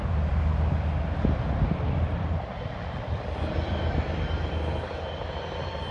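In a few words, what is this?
diesel locomotive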